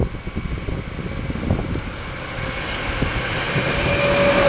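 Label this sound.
train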